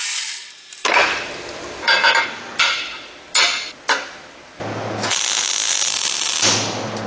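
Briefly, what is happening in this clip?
Machine-shop sounds in quick succession: a metal lathe drilling, a run of sharp clicks and taps.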